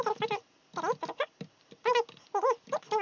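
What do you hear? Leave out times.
A quick series of about a dozen short, high-pitched whining calls with wavering pitch.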